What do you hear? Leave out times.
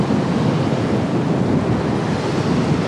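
Black Sea surf breaking and washing through the shallows, with wind buffeting the microphone.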